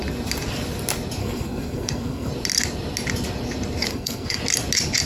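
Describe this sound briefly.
Hand pin vise drilling a small hole in a tiny model-car part.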